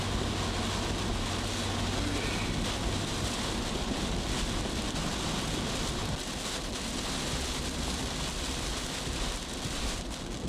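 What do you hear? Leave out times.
Heavy wind-driven rain pelting a car from outside, over a steady low drone of the engine and tyres. The rain is driven by hurricane-force straight-line winds.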